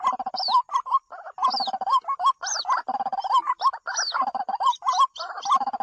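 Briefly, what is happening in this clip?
White-breasted waterhen chicks calling for the parent.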